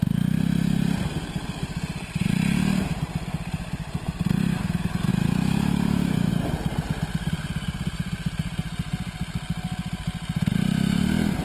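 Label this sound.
ATV engine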